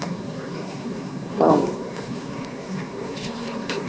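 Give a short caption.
Kittens playing with a wand toy on a wooden floor.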